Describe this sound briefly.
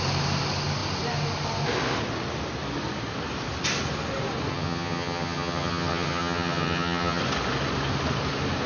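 City buses running through a terminal, with engine and road noise throughout.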